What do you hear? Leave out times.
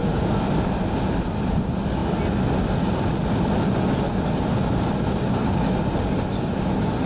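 Airbus A380 cabin noise at takeoff and initial climb, heard over the wing.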